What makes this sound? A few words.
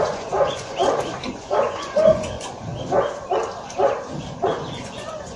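dog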